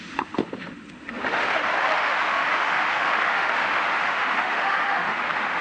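Two sharp racket-on-ball hits in a net exchange, then a stadium crowd breaks into steady applause about one and a half seconds in, applauding the won point.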